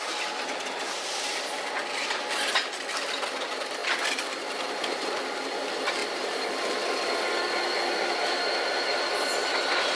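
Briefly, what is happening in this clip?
Diesel locomotives of a coal train rolling slowly past.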